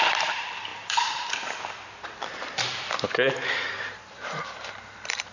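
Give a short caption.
A man's voice talking in short stretches.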